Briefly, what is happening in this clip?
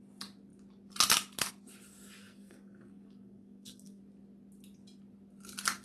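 Cooked crab-leg shell being cracked and torn apart by hand, with scattered sharp cracks and snaps.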